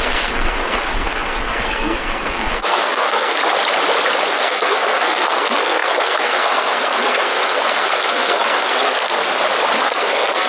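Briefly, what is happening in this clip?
Shallow, clear river running over a bed of stones and boulders: a steady rush of water.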